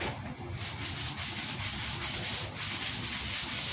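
Paint roller with wet paint being worked back and forth over a drywall wall: a steady, rasping rub in quick, repeated strokes.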